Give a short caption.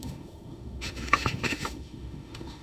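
Split sticks of firewood knocking and scraping against each other and the stones as they are laid on a small campfire: a few sharp wooden knocks.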